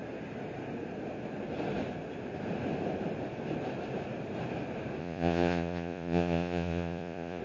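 Interior sound of an R142 subway car running between stations: a steady rumble of wheels on the rails. Two louder clattering bursts come about five and a half and six and a half seconds in.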